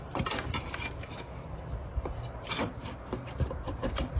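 BMW N55 intake inlet pipe being wiggled and worked free by hand among the engine-bay hoses: irregular clicks and knocks with rubbing and scraping.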